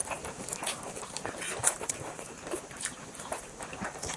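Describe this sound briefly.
Two people eating stir-fried chowmein noodles with forks close to the microphone: wet chewing and slurping of noodles, with many small sharp clicks scattered throughout.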